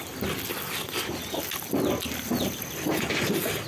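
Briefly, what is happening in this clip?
Close eating sounds into a clip-on mic: chewing and short mouth clicks, with fingers mixing rice in a steel plate. Chickens cluck faintly in the background.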